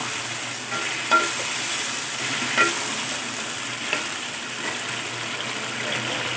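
Chicken sizzling and bubbling in thick red chilli sauce in a nonstick wok while a wooden spatula stirs it, scraping the pan now and then.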